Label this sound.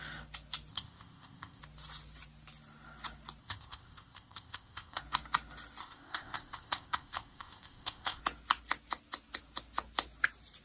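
ink pad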